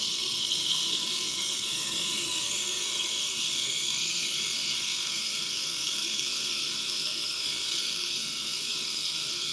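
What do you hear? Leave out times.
Instant Pot pressure cooker venting steam through its quick-release valve into a PVC pipe that runs down into a glass vase: a steady high hiss. It slowly weakens as the pressure drops.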